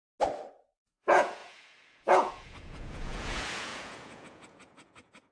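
Audio logo sting: three dog barks about a second apart, then a swell of noise that breaks into a quick run of ticks, about six a second, fading out.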